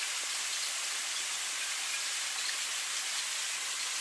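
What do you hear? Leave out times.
Whole potatoes sizzling and bubbling in hot oil in an iron wok over a wood fire, over the steady rush of a small waterfall.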